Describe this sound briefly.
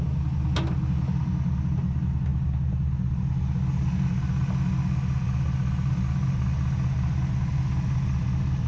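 Dodge Dakota R/T's 410 stroker V8 idling steadily as it warms up after a cold start.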